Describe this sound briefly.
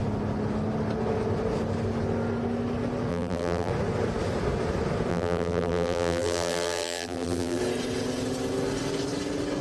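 Porsche race car engine heard from inside the cabin under hard acceleration on track, its pitch climbing through the revs.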